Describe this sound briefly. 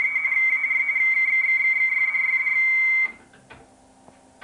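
A steady high-pitched radio tone, like a beep held on, from an amateur radio station's receiver speaker.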